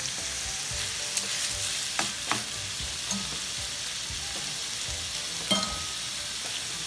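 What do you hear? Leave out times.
Marinated pork strips sizzling in hot oil in a nonstick frying pan, a steady hiss, as more strips are added to the pan. A few sharp taps break through.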